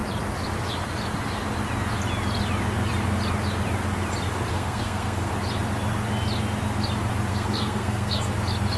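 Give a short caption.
Diesel freight locomotives approaching with a steady low engine drone that grows gradually louder, while birds chirp over it.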